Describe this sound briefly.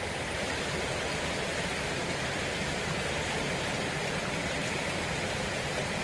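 A shallow river running over a stony bed and through small riffles, a steady rushing of water.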